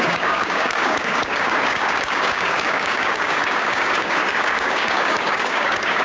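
A roomful of people applauding at the end of a speech: loud, steady clapping that keeps going without letting up.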